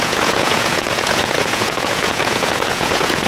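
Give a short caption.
Heavy rain falling steadily on the tent, a dense, even patter of drops.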